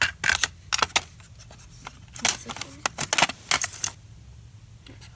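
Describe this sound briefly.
Hard plastic cassette tape cases clicking and clattering as they are handled on a shelf, in several short bursts of knocks.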